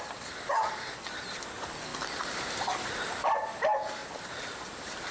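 A dog barking: about five short, sharp barks at irregular intervals.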